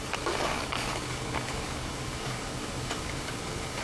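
Scissors snipping through a paper carving pattern: four or so short, sharp snips in the first second and a half, then only a faint low hum.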